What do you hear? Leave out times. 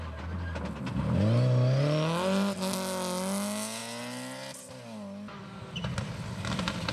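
Rally car engine at high revs, pitch climbing and dropping several times as it shifts up through the gears. The revs fall away as the car lifts off for corners, with a run of sharp pops in the later part.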